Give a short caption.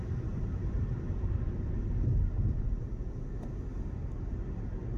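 Road noise heard from inside a car's cabin at freeway speed: a steady low rumble of tyres and engine.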